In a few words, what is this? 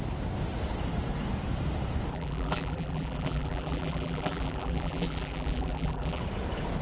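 diesel locomotive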